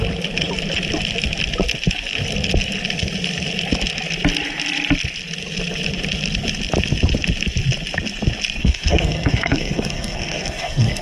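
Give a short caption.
Underwater sound on a scuba dive.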